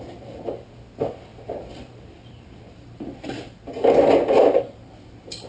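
A few light knocks and clunks, then a louder rumbling scrape lasting under a second, fitting a mechanic's creeper rolling out over a concrete garage floor.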